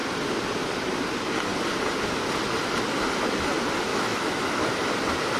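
Steady rush of a mountain stream's rapids: an even noise of fast-flowing water.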